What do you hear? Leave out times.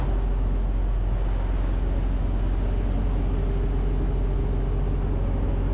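Semi-truck diesel engines idling: a loud, steady low rumble with a constant hum.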